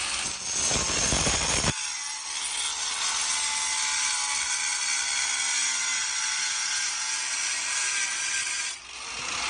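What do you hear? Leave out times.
Ryobi angle grinder cutting into a granite stone in repeated passes.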